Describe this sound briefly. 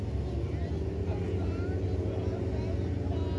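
Engines of several small open-wheel dirt-track race cars running steadily at low speed as the cars circle the track, a continuous low drone. Voices are heard faintly at times.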